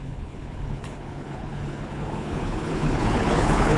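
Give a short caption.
A motor vehicle passing on the road.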